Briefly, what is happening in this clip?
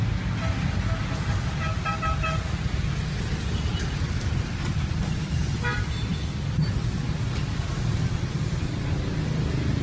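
Street traffic: vehicle engines running and passing close by.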